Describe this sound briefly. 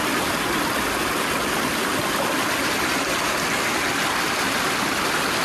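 Small spring-fed waterfall: clear water rushing and splashing steadily over mossy rocks.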